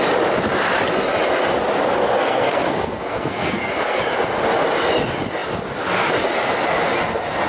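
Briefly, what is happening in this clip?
Electric commuter train passing close at speed.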